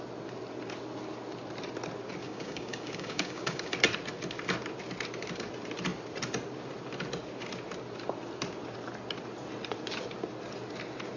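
Cats' claws clicking and scratching on corrugated cardboard scratchers: an irregular run of sharp ticks, busiest about two and a half to four and a half seconds in, over a steady low room hum.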